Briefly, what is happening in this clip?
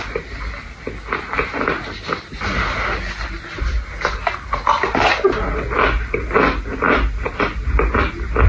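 Close-up crunching and chewing of a pressed powder brick: a dense run of short, dry crackling clicks as the chunk is bitten and ground between the teeth.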